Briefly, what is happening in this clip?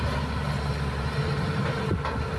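Diesel engines of a Kobelco hydraulic excavator and a Mitsubishi Fuso dump truck running steadily as the excavator works its boom and bucket.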